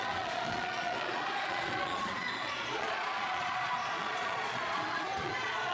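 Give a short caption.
Live basketball game sound in a gym: the ball bouncing on the court amid a crowd shouting and cheering.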